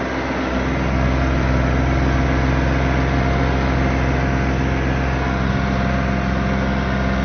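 Diesel engine of a New Holland 3630 tractor running steadily under load as it pulls through loose, dusty soil, its engine note holding even with no change in speed.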